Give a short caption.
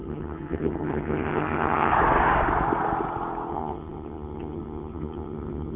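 Hybrid scooter rolling along on electric power while its 49cc two-stroke engine runs steadily at idle.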